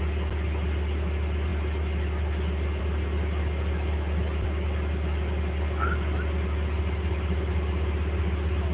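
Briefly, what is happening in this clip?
A steady low machine hum with a faint, thin high tone above it, unchanging throughout.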